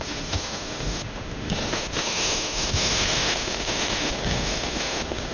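Chicken wings sizzling as they are laid on a hot grate over a campfire: a hissing sizzle that swells about one and a half seconds in, is loudest around two and a half to three and a half seconds in, then settles.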